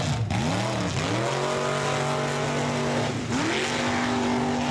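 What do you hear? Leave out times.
Mega mud truck's engine running hard at high revs, its pitch swooping up and down again and again as the throttle is worked and the tyres spin and grab in the mud.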